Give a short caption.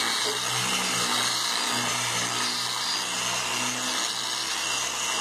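Dual-action variable-speed polisher from Harbor Freight running steadily with an orange cutting pad on car paint. Its motor makes a whir with a rough buffing hiss, and the low hum wavers slightly in pitch.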